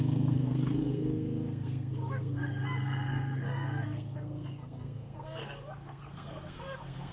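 A rooster crows once, a drawn-out call of about two seconds starting a little over one and a half seconds in, followed by shorter clucking calls from the chickens. Under them a steady low engine drone runs and fades away about halfway through.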